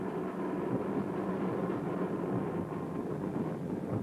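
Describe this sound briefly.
Electric street tram running along its track: a steady, even rumble with no breaks or sudden knocks.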